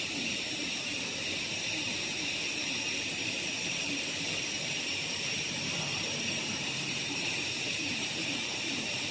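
3D printer filament extrusion line running: a steady mechanical drone and hiss with a constant high-pitched whine.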